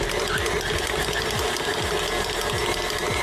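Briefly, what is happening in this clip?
KitchenAid stand mixer running steadily, its dough hook kneading a ball of bread dough in the steel bowl: a constant motor hum with rapid fine ticking.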